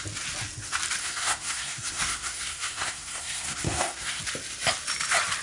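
English bulldog puppies scuffling and playing on artificial grass: faint rustling and scratching with many small scattered clicks.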